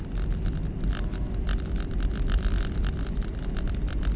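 An old car driving along a road, heard from inside the cabin: a steady low engine and road rumble with a quick, light, irregular rattle over it.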